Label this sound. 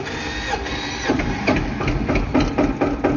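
tractor engine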